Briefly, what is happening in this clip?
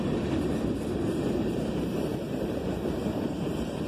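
Freight cars of a CSX mixed freight train, gondolas and tank cars, rolling past: a steady rumble of steel wheels on the rails.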